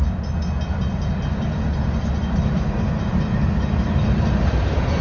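Diesel locomotive of a slow-moving CN freight train approaching, a steady low rumble that grows slightly louder near the end.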